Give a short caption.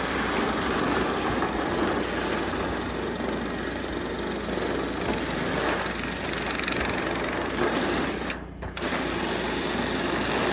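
DeWalt cordless drill driving a tin-cutter attachment, shearing a long straight cut through corrugated steel roofing sheet.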